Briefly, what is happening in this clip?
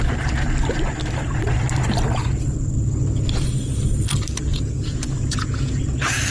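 Fishing with a popper lure on an ultralight spinning rod.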